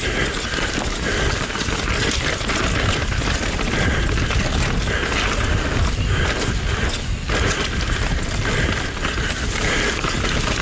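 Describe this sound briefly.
Enduro mountain bike riding fast down a rough trail: wind buffeting the action camera's microphone and tyres rumbling over the ground, with frequent short knocks and rattles from the bike hitting bumps.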